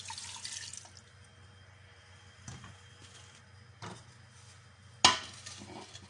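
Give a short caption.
Kitchen cookware and utensil clatter.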